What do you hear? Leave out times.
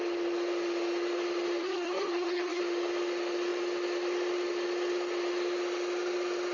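Electric stand mixer labelled Ultra running at one steady speed, its twin beaters whisking runny cake batter: a constant motor hum with a single held whine.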